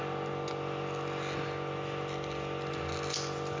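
Scissors cutting a soft thermal pad sheet, with a couple of faint snips near the end, over a steady low electrical hum.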